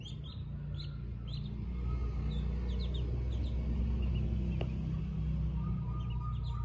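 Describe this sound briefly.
Ducklings peeping in short, high chirps that fall in pitch, scattered in small clusters, over a steady low rumble.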